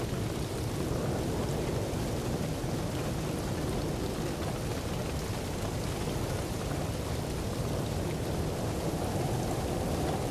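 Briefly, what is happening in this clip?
Wind buffeting the microphone: a steady low rumble with no breaks or distinct events.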